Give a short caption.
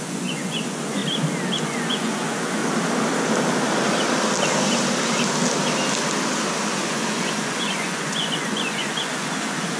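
Outdoor night ambience: a steady background hiss of environmental noise, with scattered short, high chirps and a few quick falling calls from small animals, coming in little clusters.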